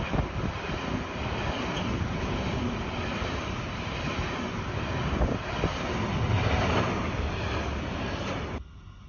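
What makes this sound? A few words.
freight train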